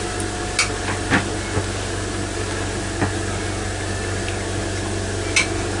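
Steady hiss of a lampworking bench torch's flame, with sharp clicks from the bead kiln's relay as it cycles: two loud clicks about half a second in and near the end, and a few fainter ones between.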